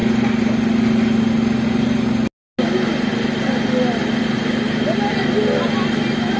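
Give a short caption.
Steady low hum of idling emergency-vehicle engines.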